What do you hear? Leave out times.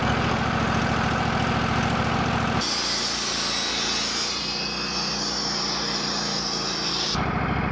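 Wood-Mizer LT15 portable bandsaw mill running, its engine steady and the band blade sawing through a log.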